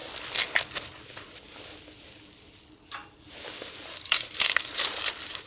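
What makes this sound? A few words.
handling noise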